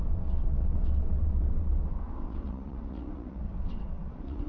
Trégastel, France - Wind From Inside a chimney vent
Des vent violent entendus depuis l'intérieur de la cheminée.
Wild wind from inside a chimney vent.
/Oktava mk012 ORTF & SD mixpre & Zoom h4n